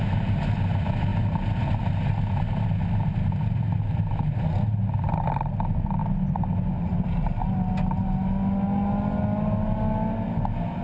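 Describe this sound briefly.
1994 Mazda Miata race car's 1.8-litre four-cylinder engine heard from inside the cabin, pulling hard with its pitch climbing slowly as the car accelerates.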